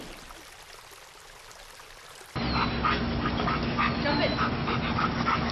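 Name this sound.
splash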